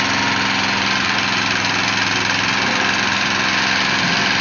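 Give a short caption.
Small 9 hp engine of a towable mini backhoe running steadily while it drives the hydraulics that work the boom.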